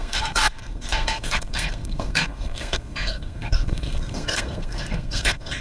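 Irregular clicks and scrapes of a hex driver turning fasteners on aluminium T-slot extrusion, with one sharp click about two-thirds of a second in standing out above the rest.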